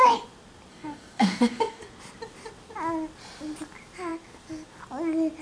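Baby cooing and babbling in a run of short, high-pitched vocal sounds that rise and fall in pitch, with a louder squeal right at the start.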